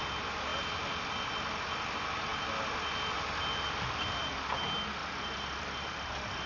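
A heavy vehicle's reversing alarm beeping in an even on-off rhythm over a steady low background rumble, with a brief knock just after the start.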